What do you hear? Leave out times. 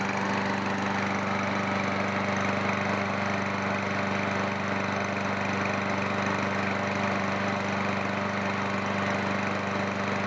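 Ariens walk-behind lawn mower's single-cylinder Kohler engine running at a steady speed.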